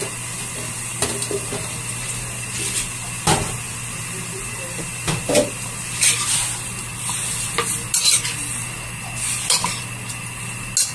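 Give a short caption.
Metal spatula clinking and scraping against a metal wok as rice vermicelli (bihon) is stirred into broth to soften, in irregular strokes over a steady low hum.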